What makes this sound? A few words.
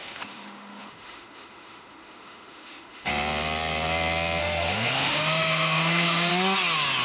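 chainsaw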